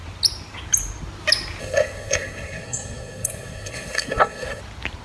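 Squirrel monkey giving a string of short, high-pitched chirps, a few of them in the first two seconds and more spaced out after. A single sharp knock about four seconds in is the loudest sound.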